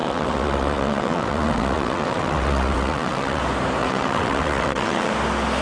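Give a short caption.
Ocean surf breaking and foaming water washing up the sand.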